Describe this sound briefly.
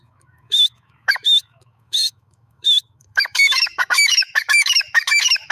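Grey francolin calling.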